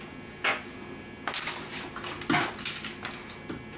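Upholstery hand tools being handled at the chair: a few light metallic clicks and knocks, with a short cluster about one and a half seconds in.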